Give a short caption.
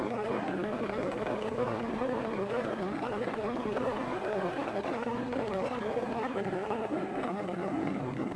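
Electric motor and propeller of a ParkZone T-28 radio-controlled model plane running steadily in flight, with a slightly wavering hum, under heavy wind noise on the microphone.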